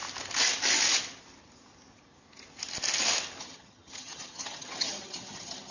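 Gift wrapping paper being ripped and crinkled by hand as a present is unwrapped, in two loud spells: one just under half a second in and another about two and a half seconds in, with a lull between.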